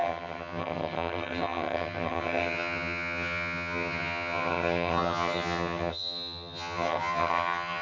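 Basketball dribbling on a gym floor and spectators' voices echoing in a large hall, with one short, high whistle blast about six seconds in, after a shot at the basket.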